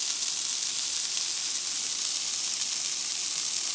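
Oiled zucchini halves sizzling on the hot grate of a Weber Q 2400 electric grill: a steady hiss.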